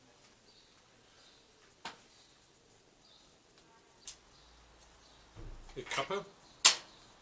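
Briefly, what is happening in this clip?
Scattered clicks and light metallic knocks from hand work on a bicycle's handlebar shift lever and shift cable.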